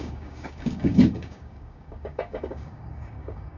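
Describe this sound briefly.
Scattered metal clinks and knocks from hand-fitting steel front-suspension parts (wishbone, axle and nut) on a Model A front axle.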